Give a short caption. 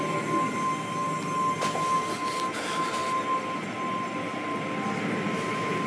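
Automatic car wash heard from inside the car: cloth strips and spinning brushes scrub and slap over the car with water spraying on the glass, over a steady machinery noise with a high whine.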